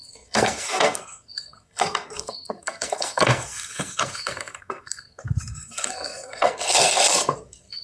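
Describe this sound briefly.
Clear plastic blister packaging of a toy e-rickshaw crackling and rustling in irregular spells as it is pulled apart by hand.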